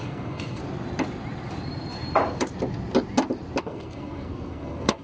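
Small plastic clicks and scrapes as an LED side repeater lamp is pressed into its opening in the fender, ending in one sharp snap about five seconds in as it seats. A steady low hum runs underneath.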